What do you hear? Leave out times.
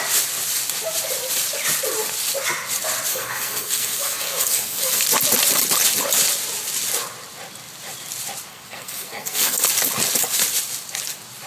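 Pit bull tugging and thrashing on a springpole rope, vocalizing as it pulls, with irregular bursts of dry leaves crackling under its paws.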